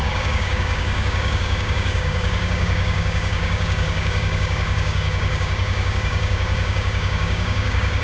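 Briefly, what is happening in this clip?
Honda Pioneer 1000-5 side-by-side's parallel-twin engine running as it drives over sand dunes, heard from the cab, with a heavy low rumble. The engine pitch rises and falls several times as the throttle and gears change.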